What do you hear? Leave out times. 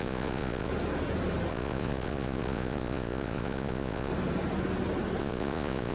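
Case TV450B compact track loader's diesel engine running steadily under a broad rushing noise as the machine turns in place on its rubber tracks.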